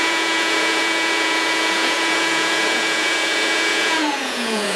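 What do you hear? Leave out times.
Vacuum cleaner motor running steadily with a high whine, drawing suction through a vacuum-forming box to pull heated plastic sheet down over a canopy plug.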